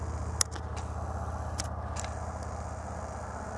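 A low, steady engine hum with a faint regular pulse, broken by a few sharp clicks, the loudest about half a second in.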